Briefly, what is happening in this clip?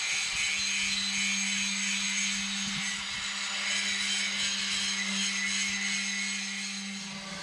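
Electric sanders running against a boat's underwater hull.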